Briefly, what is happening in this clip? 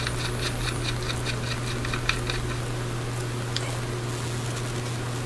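Small metal clicks of a precision screwdriver working a screw out of an opened hard drive: a quick cluster of sharp clicks.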